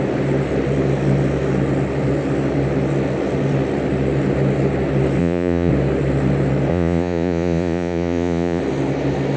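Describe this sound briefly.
Saab 340's twin General Electric CT7 turboprop engines running on a ground engine test: a loud, steady propeller drone with a constant low hum.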